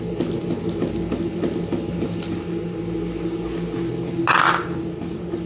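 Wooden spoon stirring thick cake batter in a plastic bowl: soft scraping and small taps over a steady low hum, with one loud knock or clatter about four and a half seconds in.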